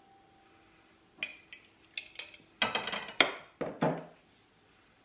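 Metal spoon clinking against a glass jar and ceramic plates while pickled vegetables are spooned out. A few light clinks come from about one and a half seconds in, then a louder run of ringing clinks near three to four seconds.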